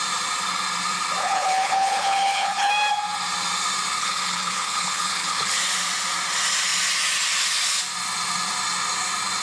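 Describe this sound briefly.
Steam locomotive hissing steadily as it blows off steam.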